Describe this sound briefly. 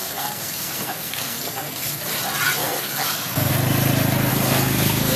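Water spraying from a garden hose onto a motorcycle, hissing and splattering on the metal and the wet concrete.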